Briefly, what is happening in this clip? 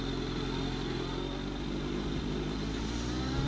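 Suzuki Hayabusa's inline-four engine idling steadily.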